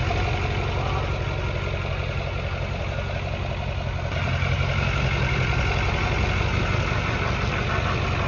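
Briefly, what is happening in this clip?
Duramax diesel engine in a classic GMC pickup race truck idling steadily.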